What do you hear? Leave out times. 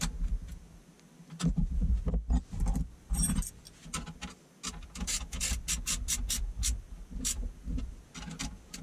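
Ratcheting wrench clicking in quick runs as nuts are tightened, with knocks and rattles from handling the metal frame.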